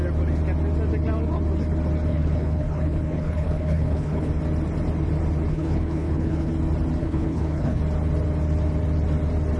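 Fishing trawler's engine or deck machinery running with a steady, loud low drone and a steady tone above it.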